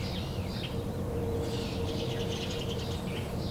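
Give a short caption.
Small birds chirping and calling over and over in a faint dawn chorus, over a low steady hum.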